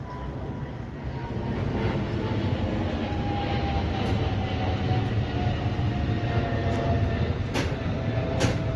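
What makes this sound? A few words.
jet airliner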